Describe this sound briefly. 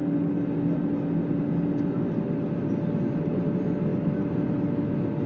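Cabin noise inside an Airbus A320 airliner in descent: a steady rush of airflow with the even drone of the engines.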